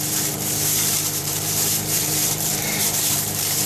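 Steady machine hum running without change, with light rustling as fiberglass cloth is pressed down by hand in plastic gloves.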